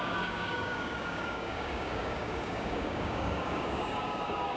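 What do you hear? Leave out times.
Bombardier Talent 2 (class 442) electric multiple unit pulling into a station. It runs over the rails and gives off several whining tones that slide down in pitch as it slows.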